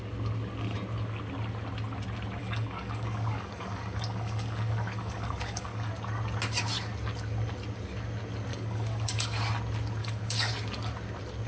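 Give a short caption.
Chicken and green-banana curry cooking in a metal pan: liquid bubbling and being stirred, with several sharp clinks of metal utensils against the pan, over a steady low hum.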